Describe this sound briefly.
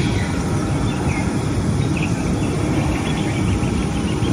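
Outdoor ambience.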